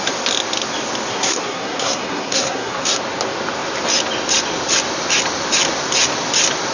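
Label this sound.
ratchet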